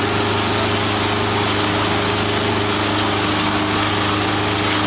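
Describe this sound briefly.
Esteban multi-purpose chopper-shredder running steadily under load, shredding grass and straw, with a constant low hum and a few steady tones over it.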